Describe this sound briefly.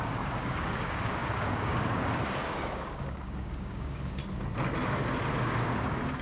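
Takeuchi excavator's diesel engine running steadily as the machine works, with a strong, even hiss over it.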